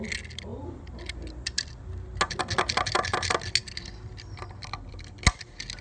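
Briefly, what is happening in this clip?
Small metallic clicks and rattles of a 1/64 Tomica die-cast Toyota C-HR as it is handled and pressed down on its sprung suspension against a hard surface. Two runs of rapid clicks, with one sharp knock between them.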